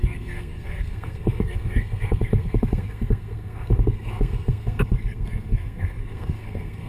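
Irregular knocks and bumps of footsteps and scuba gear on a dive boat's deck, starting about a second in, over a low steady hum and faint voices.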